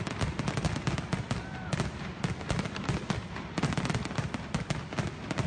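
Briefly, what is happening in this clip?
Aerial fireworks shells bursting in quick succession.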